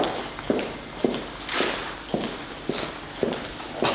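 Footsteps of high-heeled shoes clicking on a hard stone floor, an even walking pace of about two steps a second.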